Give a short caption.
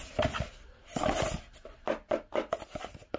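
Small cardboard box being handled and opened by hand: tape peeled off, the lid scraping as it slides, and bubble-wrap packaging rustling. It comes as scattered taps and scrapes.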